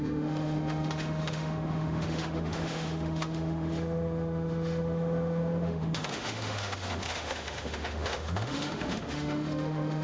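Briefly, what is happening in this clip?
Volvo 940 rally car's engine heard from inside the cabin, pulling hard on a gravel stage.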